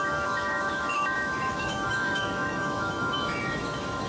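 Wind chimes ringing, several metal tones struck one after another and ringing on together, beginning suddenly, with faint bird chirps behind.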